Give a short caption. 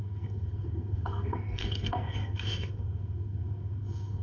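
Light clinks and knocks of metal cookie cutters and kitchenware being handled on a countertop.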